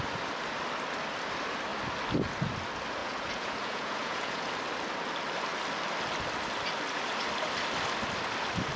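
Steady rushing of a fast-flowing river, with one brief low thump about two seconds in.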